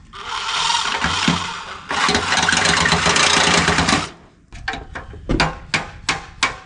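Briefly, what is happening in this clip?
A hand-held cordless power tool runs in two bursts at the meter socket.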